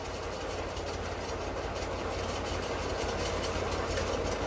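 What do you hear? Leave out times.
Tractor engine driving a borewell pipe-lifting rig, a steady mechanical run with a fast rattling clatter, growing steadily louder.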